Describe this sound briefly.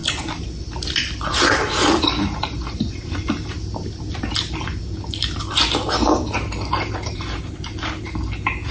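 A person biting into and chewing watermelon wedges, close to the microphone: separate bites and chews.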